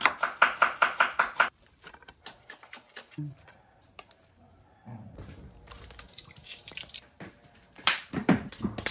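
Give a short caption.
Kitchen knife chopping a red onion on a wooden cutting board.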